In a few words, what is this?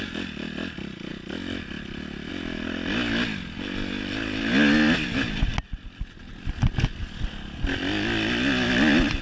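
dirt bike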